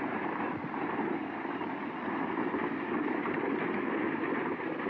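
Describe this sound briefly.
Galloping horses pulling a runaway stagecoach: a dense, steady rumble of hooves and wheels.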